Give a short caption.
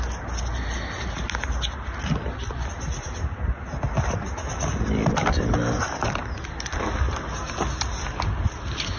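A few sharp clicks and taps from handling a spark plug and its cardboard packaging.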